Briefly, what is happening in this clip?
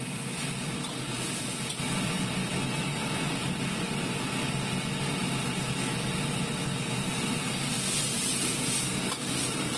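Steady rumble of a restaurant gas wok burner under a carbon-steel wok, with snow peas sizzling in sauce.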